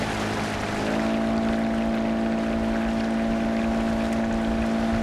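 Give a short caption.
Outboard motor driving an inflatable boat at a steady cruising speed.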